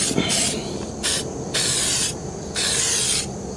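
Aerosol can of asphalt primer spraying in about seven hissing bursts, some brief and some about half a second long, as primer is sprayed onto metal roof edging.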